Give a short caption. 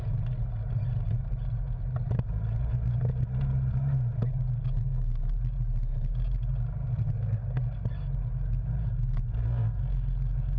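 Arctic Cat Wildcat Sport side-by-side engine running steadily as it drives over a rough, rutted trail, heard from inside the cab, with a few brief knocks and rattles from the bumps.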